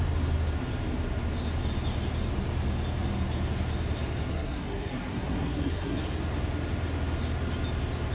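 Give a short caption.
Interior sound of a LOTES city bus under way: the engine's low drone with road noise and faint scattered rattles.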